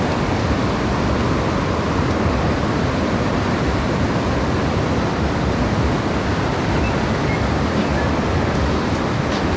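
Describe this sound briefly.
Steady rushing of river water, an even wash of noise with no breaks.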